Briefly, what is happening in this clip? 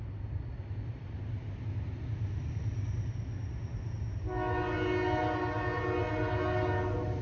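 Diesel freight locomotive sounding its multi-note air horn in the long, long, short, long pattern of a grade-crossing signal, over the steady rumble of the passing train.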